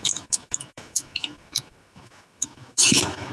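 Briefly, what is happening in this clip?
Clicking and tapping at a computer.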